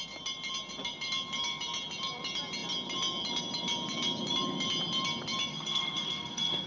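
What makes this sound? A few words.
school bell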